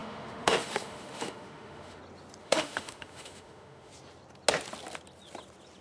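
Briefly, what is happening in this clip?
Antique Plumb axe chopping into a rotten log.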